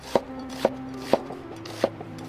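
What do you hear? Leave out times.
Large cleaver-style knife slicing a halved onion on a wooden cutting board.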